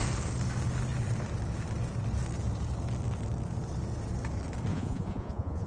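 Metal spatula scraping under a cheeseburger patty on a steel flat-top griddle at the start, then fat sizzling steadily on the hot griddle with a few small ticks.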